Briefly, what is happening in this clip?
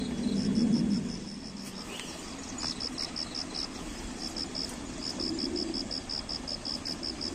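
An insect chirping: a high, rapid, even train of pulses that breaks off for short pauses and starts again.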